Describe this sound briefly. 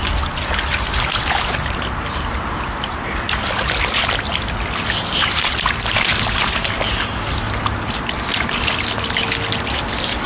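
Two boxer dogs wading and splashing in a shallow rain puddle: water sloshing, with many short splashes and drips as they paw and nose a rubber ball in the water.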